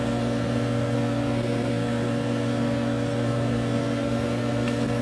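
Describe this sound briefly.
Steady hum of a running machine with an even, fan-like hiss.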